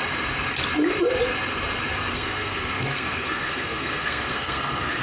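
Bathroom faucet running a thin stream of water into the sink basin, a steady hiss, with a couple of brief small sounds about a second in.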